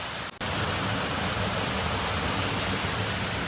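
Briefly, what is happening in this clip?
Shiraito Falls, a broad curtain of many thin streams of spring water falling from a rock face into a pool, rushing steadily. It grows slowly louder.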